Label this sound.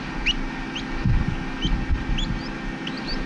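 quail chick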